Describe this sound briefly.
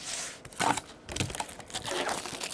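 Foil wrapper being torn and crumpled by hand while a hockey card pack is opened: crackling, crinkling noise with many sharp clicks of handling.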